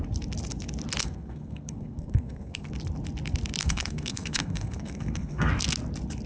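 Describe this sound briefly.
Siberian chipmunk biting and chewing a crisp dried vegetable chip: irregular crackly crunches, some sharp and loud, over a faint steady low hum.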